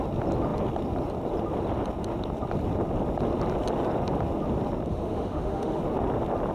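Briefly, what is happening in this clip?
Steady rush of wind on a moving camera's microphone, mixed with road and tyre noise.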